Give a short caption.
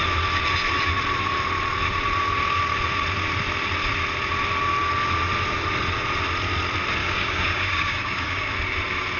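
Racing kart engines running at speed, heard from the driver's helmet, the whine rising and falling in pitch as the kart accelerates along the straights and lifts off for the corners.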